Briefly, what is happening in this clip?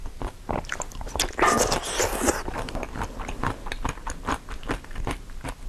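Close-miked biting and chewing of a clear jelly packed with pomegranate seeds.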